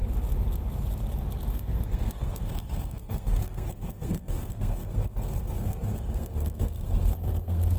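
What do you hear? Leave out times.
Stick (shielded metal arc) welding on a large steel pipe joint.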